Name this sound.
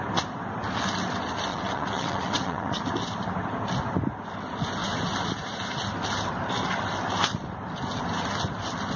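background noise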